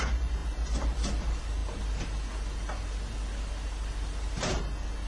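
Scattered clicks and knocks of an Asus EAH5770 graphics card being handled and fitted into a computer's PCI Express slot, with one louder click about four and a half seconds in, over a low steady hum.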